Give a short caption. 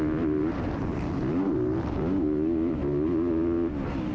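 Motocross bike engine heard from on the bike, revving up and dropping back again and again as the rider accelerates and shuts off through the turns and straights.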